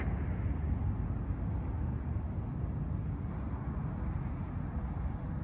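Steady rumble and hiss of road traffic outdoors, with a brief higher-pitched sound at the very start.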